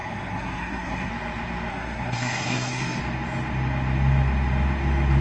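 The sound module (Tamiya MFC-01) of a 1/14 RC Scania R620 playing a diesel truck engine through its small speaker: a steady idle that grows louder from about three and a half seconds in as the truck pulls away, with a short hiss about two and a half seconds in.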